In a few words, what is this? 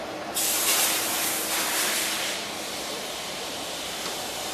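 compressed air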